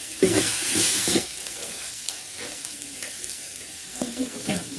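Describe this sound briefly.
Onions and spices sizzling in hot oil in a small steel kadai over a wood fire, a steady hiss with scattered small clicks.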